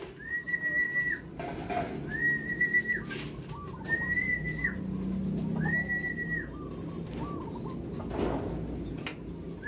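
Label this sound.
whistling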